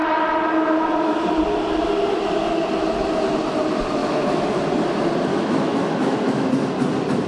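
Keihan electric commuter train sounding its horn in one steady blast of about three seconds as it enters an underground station, then the rumble of the cars running in along the platform, echoing off the station walls.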